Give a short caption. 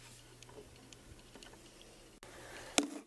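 Handling noise from a picture frame being picked up and held in the hands: scattered light clicks and taps over a steady low hum.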